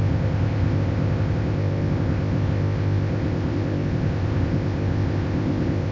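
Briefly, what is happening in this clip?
Ferry's engine running with a loud, steady low hum.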